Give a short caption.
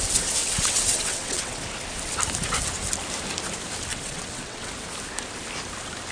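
Gray wolves barking and yipping.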